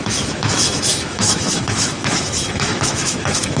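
Chalk writing on a blackboard: a faint scratchy hiss broken by sharp, irregular taps as the chalk strikes the board, about ten in all.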